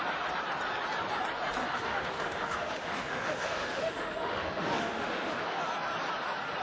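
People laughing continuously, at a steady level with no clear words.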